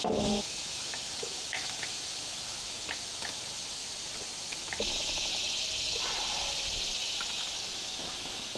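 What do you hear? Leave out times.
Scattered metallic clicks and knocks of a pipe wrench and brass gas fittings being worked onto a pipe riser.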